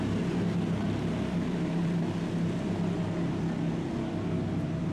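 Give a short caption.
Race car engines running in a steady low drone.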